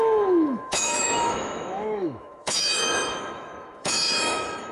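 Magnum revolver shots about one and a half seconds apart, three in all, each followed by the ringing clang of a steel plate target being hit.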